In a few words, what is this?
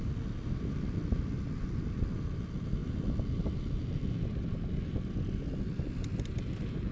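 wind noise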